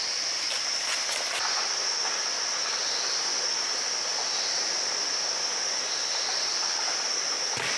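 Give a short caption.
Steady high-pitched drone of insects in the forest.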